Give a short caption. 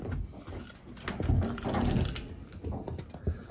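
Hand trimming of a wallpaper mural overhead: scattered light clicks and taps from the cutting blade and the paper.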